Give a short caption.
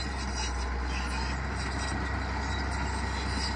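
Caterpillar D6 crawler tractor's diesel engine running steadily under load as it pulls a reversible two-furrow plough through the soil, with a few clanks.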